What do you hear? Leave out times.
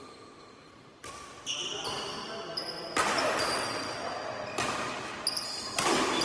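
Badminton rally in a reverberant hall: repeated sharp racket strikes on the shuttlecock, with short high squeaks of shoes on the wooden court.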